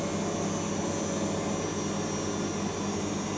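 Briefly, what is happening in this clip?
Siemens Serie IQ WIQ1430 washing machine on a high-speed spin during its cotton final spin: a steady motor whine over the rush of the spinning drum.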